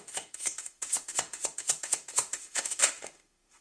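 A deck of cards being shuffled and handled in the hands: a rapid run of light clicks and slaps of card on card, stopping shortly before the end.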